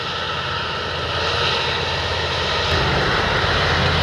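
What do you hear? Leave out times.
Claas Lexion 770 combine harvester running while cutting wheat: a steady engine and threshing drone with a whine.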